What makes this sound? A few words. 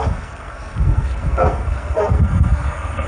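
dog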